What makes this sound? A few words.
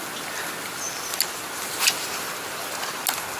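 ambience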